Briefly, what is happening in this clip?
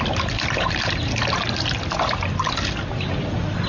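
Water splashing and trickling in a large metal basin as hands rub and turn vegetables in it and lift pieces out, dripping.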